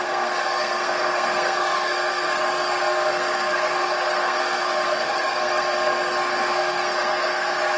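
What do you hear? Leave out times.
Wood lathe running at a steady speed, its motor giving a constant hum with several steady tones.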